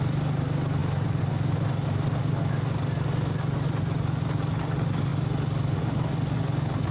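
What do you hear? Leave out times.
Steady drone of vehicle engines with road noise on a gravel road, as a loaded Mitsubishi Fuso self-loader truck runs close by.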